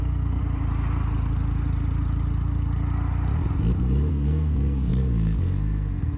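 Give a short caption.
Mitsubishi Lancer Evolution VII and Lotus Elise engines idling with a steady, deep exhaust rumble.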